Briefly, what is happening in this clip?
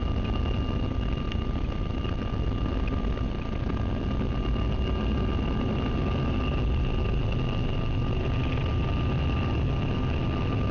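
Canadair CRJ700's twin rear-mounted GE CF34 turbofan engines at takeoff power, heard inside the cabin: a loud, steady rumble with a steady high fan whine over it, through the takeoff roll and lift-off.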